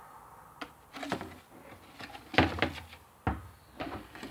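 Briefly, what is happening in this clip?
Hollow plastic knocks, clunks and scrapes as black plastic downpipe sections and a water butt fitting are handled and pushed together: irregular knocks.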